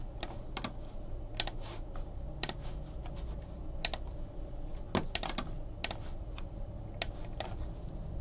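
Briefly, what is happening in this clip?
Computer keyboard and mouse in use.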